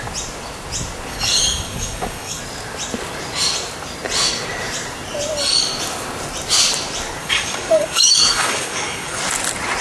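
Birds chirping: short high calls scattered through, the loudest a quick cluster about three-quarters of the way in.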